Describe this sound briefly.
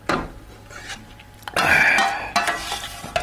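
Close-miked slurping and gulping of ramyeon broth, drunk straight from a thin aluminum ramyeon pot and from a wooden spoon. Short clicks and knocks come from the spoon against the metal pot between several long slurps.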